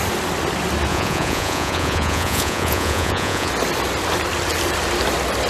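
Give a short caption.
A shallow stream running over rocks, a steady rushing hiss, with wind rumbling on the microphone.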